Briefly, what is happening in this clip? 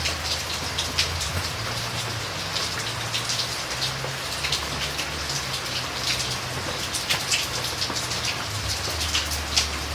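Steady rain falling, with dense drop ticks on hard surfaces over an even hiss.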